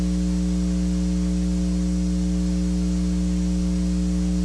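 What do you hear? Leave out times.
Steady electrical mains hum with a faint hiss, unchanging throughout: playback hum on an otherwise silent old film transfer.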